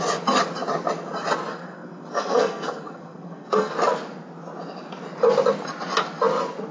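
Scattered rubbing and light metallic clinks as wires and the metal rod of a Camco Hybrid Heat element are handled against the sheet-metal housing of an RV water heater. The sounds are short and irregular.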